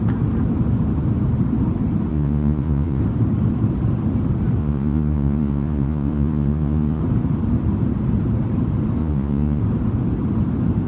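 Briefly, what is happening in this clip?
Steady engine noise heard inside a passenger airliner's cabin.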